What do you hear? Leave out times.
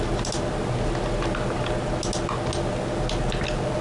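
Computer keyboard keys and mouse buttons clicking.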